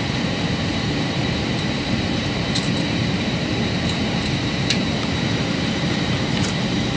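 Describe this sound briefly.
Steady airliner cabin noise on the ground: a low hum of air conditioning and aircraft systems with a thin, steady high whine over it. A few sharp clicks sound now and then.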